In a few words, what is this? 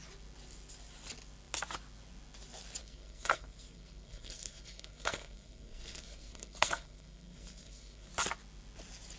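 trading cards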